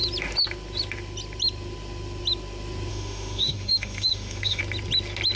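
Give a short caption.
Newly hatched chicks peeping in an egg incubator.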